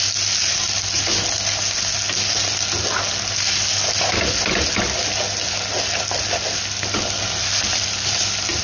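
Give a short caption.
Shredded beetroot frying and sizzling in oil in a clay pot while a wooden spoon stirs it.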